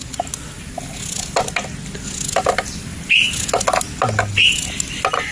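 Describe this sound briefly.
Knife cutting crisp apple pieces by hand, with sharp clicks of the blade and pieces dropping onto a plate, while birds chirp now and then.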